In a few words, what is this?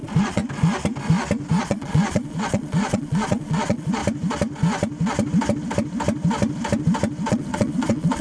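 car engine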